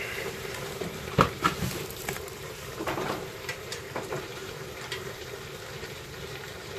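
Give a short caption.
Sukiyaki simmering in a pan, with a few sharp clicks and knocks.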